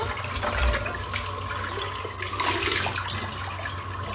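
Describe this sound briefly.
Water running steadily from a tap into a basin.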